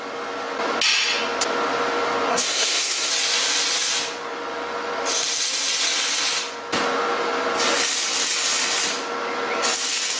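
Stick-welding arc frying and crackling on steel pipe in runs of one to three seconds, struck and broken several times, with a sharp snap at the first strike. A faint steady hum runs underneath.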